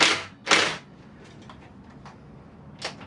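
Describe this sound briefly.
Cordless drill driving screws through a wooden switch mount.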